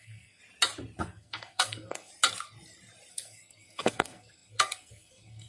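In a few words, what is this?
utensil on pan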